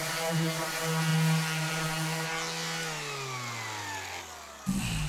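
Ryobi random orbital sander running on primed shiplap with a steady hum, then switched off about three seconds in, its pitch falling as the motor winds down. A low thump follows near the end.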